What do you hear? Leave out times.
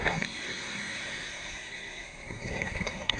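Scuba diver breathing through a regulator underwater.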